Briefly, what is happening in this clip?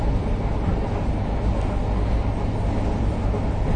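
ER9M electric multiple unit running between stations, heard from on board: a loud, steady low rumble with no breaks.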